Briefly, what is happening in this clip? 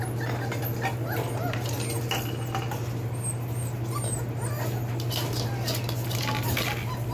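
A litter of four-week-old Belgian Malinois puppies playing, with many short high whimpers and yips and small knocks from paws and toys on a tile floor.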